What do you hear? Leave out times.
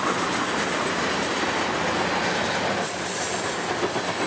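Freight cars of a manifest train rolling past close by: a loud, steady noise of steel wheels on rail, unbroken throughout.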